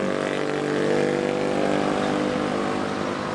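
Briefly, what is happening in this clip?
Motor vehicle engine drone from passing traffic, a steady hum whose pitch slowly sinks and rises again.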